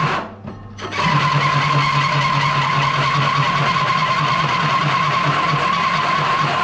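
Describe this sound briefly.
Drill press running with a hole saw cutting through a metal bracket: the spindle hums steadily.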